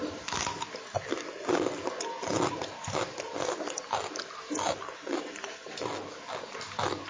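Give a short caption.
A person chewing and biting crunchy food close to the microphone: a run of short crunches and mouth sounds.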